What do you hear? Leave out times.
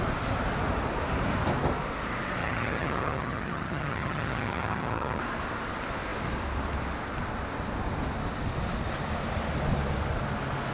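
City street traffic: cars passing on the road one after another, their engine and tyre noise swelling and fading in a steady rush.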